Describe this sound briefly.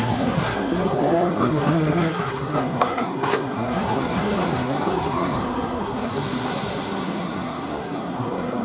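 Electric street trams running on street track: steady rolling wheel-on-rail noise with a rising motor whine at times and scattered clicks over rail joints.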